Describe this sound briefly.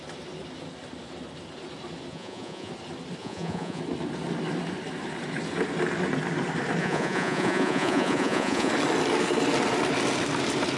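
OO gauge model train running on the layout's track: small electric motor whirring and wheels rattling on the rails.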